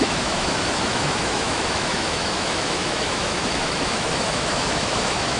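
Shallow rocky stream rushing over small cascades between boulders, a steady even wash of water, with one brief knock near the start.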